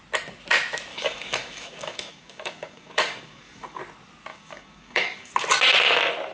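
Irregular plastic clicks and knocks as a Yorkshire terrier noses and shifts the cones and flaps of a Trixie Flip Board treat puzzle, with a longer scraping rustle about five and a half seconds in.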